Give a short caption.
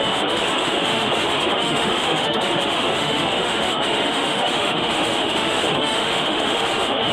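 River water rushing steadily over rapids and rock ledges, a constant even roar, with a steady high-pitched band of crickets above it.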